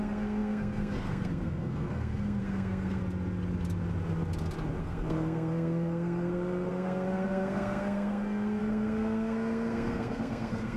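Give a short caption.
Lotus Elise Cup R S3's engine heard from inside the cockpit at racing speed.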